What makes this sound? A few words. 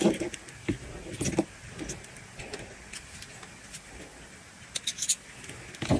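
small motor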